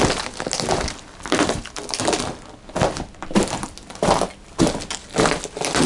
Sound effects > Human sounds and actions
Warlking on dry bark crunch (woody gravel) XY
Subject : Hand held recording of me walking on some tree bark and dusty ground in a barn where we keep the wood. Date YMD : 2025 04 22 Location : Gergueil Indoor, inside a barn where we keep the wood. Hardware : Tascam FR-AV2 Rode NT5 XY mode. Weather : Processing : Trimmed and Normalized in Audacity.
bark, barn, foot, foot-steps, footsteps, FR-AV2, indoors, NT5, Rode, step, Tascam, walk, Walking, wood, woody, woody-gravel, XY